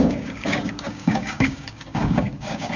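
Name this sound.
metal handling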